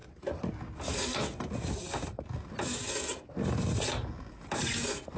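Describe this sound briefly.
Small metal cockpit controls being handled on a Pratt & Whitney R-1340 radial-engine aircraft: scattered clicks and knocks as knobs are turned.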